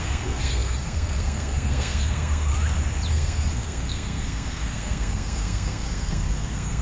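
Outdoor ambience: a steady, thin, high insect drone over a low rumble, with a few short, high, falling chirps scattered through it.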